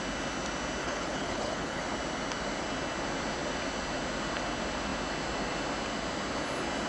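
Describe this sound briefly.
Freight train approaching along the station tracks: a steady rushing rumble that grows gradually louder.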